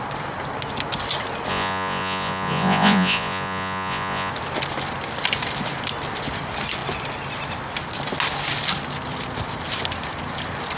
Mountain blvd. Oakland - Silence of the goats
rule Nr.1 is - ..If you do show up in front of a goat with the sound recorder, she/he will remain silent .!!!
Alameda County, California, United States of America, 26 March, ~06:00